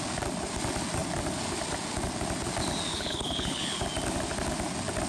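Fireworks going off in a dense, continuous barrage of bangs and crackling, with a high whistle falling in pitch about two and a half seconds in.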